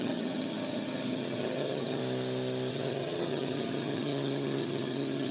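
Portable fire pump engine running steadily at high load, pushing water through the attack hoses.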